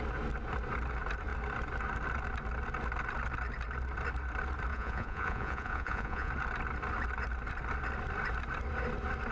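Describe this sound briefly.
ATV engine running steadily while riding a rough dirt trail, heard from a camera mounted on the quad, with a heavy low rumble and small rises and falls in engine pitch.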